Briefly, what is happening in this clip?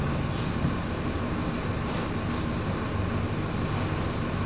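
Steady engine and road noise of a motor vehicle heard from inside it.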